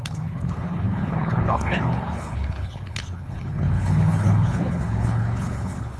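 Coke-and-Mentos geyser: carbonated cola foaming and spraying out of an opened Coca-Cola bottle after Mentos are dropped in, with a steady low rumble underneath and a few short clicks.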